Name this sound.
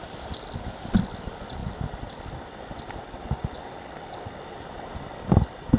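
cricket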